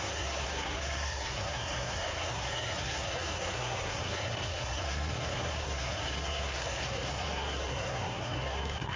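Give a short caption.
Off-road vehicle engine running while driving, rising and falling in pitch as the throttle is worked, with a few sharp knocks from the vehicle going over rough ground.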